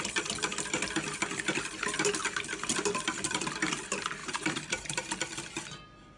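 Wire whisk beating eggs in a stainless steel bowl: rapid, irregular clicking and scraping of the wires against the metal, stopping abruptly near the end.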